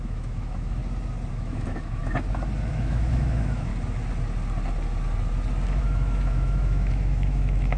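Vehicle engine running at low speed as it crawls over a rutted, rocky dirt track, a steady low rumble that slowly grows louder, with a few short knocks about one and a half seconds in and again near the end.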